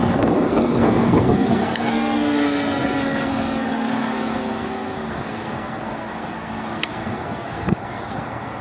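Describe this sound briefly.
Radio-controlled SU-30 model jet in flight, its electric ducted fans whining with pitches that shift as the throttle changes. It gets louder as the jet makes a low pass.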